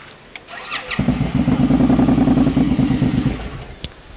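Benelli 600i inline-four engine turning over on the starter with a short rising whine, catching and running loudly for about two seconds, then dying away.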